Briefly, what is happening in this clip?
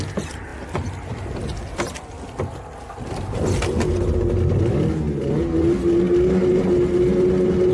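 A small fishing boat's outboard motor.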